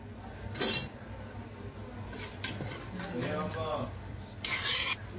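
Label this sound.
ladle and pot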